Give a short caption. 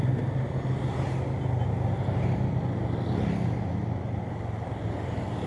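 A road vehicle's engine running steadily while travelling along a street, with road and tyre noise.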